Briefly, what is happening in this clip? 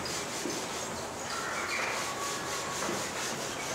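Whiteboard eraser rubbed back and forth over a whiteboard, wiping off marker writing in quick, evenly repeated soft strokes.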